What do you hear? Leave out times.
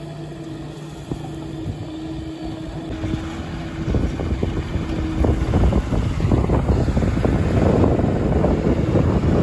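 Diesel engine of earth-moving machinery running with a steady hum at a constant pitch.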